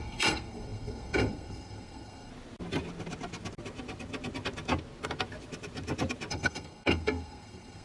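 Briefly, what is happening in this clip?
Small clicks, scrapes and metallic clinks of a screwdriver working the screws of a pressed-steel 1930 Meccano toy seaplane as it is taken apart.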